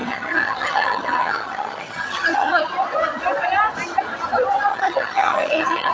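Only speech: people talking over one another in a café, with no other sound standing out.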